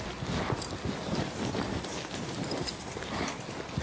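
Footsteps of a man walking on a paved courtyard, a run of hard shoe strikes a few a second over faint background hiss.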